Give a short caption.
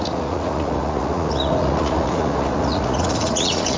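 Small birds chirping and tweeting, scattered short calls over a steady outdoor background hiss.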